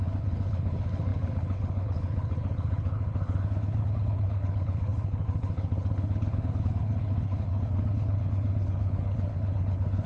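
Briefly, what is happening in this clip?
Cruiser motorcycle engine running steadily at low revs as the bike rolls slowly.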